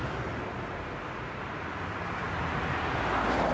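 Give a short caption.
Street traffic: cars driving past on a suburban road.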